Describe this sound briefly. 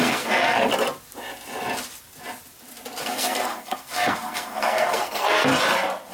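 A cloth rag rubbing the rust-preventive oil off a new stroker flywheel assembly for a Harley knucklehead, in rough scrubbing strokes. There are a few knocks as the heavy steel crank is shifted on the metal workbench.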